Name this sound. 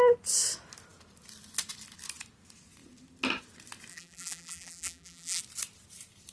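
tissue paper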